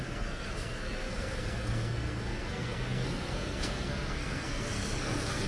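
Street traffic with a nearby vehicle engine running, its low hum loudest about one and a half to two and a half seconds in.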